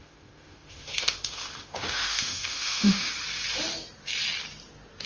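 Thin plastic bag of small resin diamond-painting drills being handled and crinkled, the drills rattling inside it. There are a few sharp clicks, and a denser rustle in the middle lasts about two seconds.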